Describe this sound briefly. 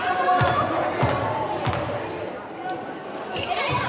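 A basketball bouncing on a hardwood court, several sharp single bounces with a short echo in a near-empty arena: a free-throw shooter dribbling before her shot. Faint voices of players calling out are heard behind it.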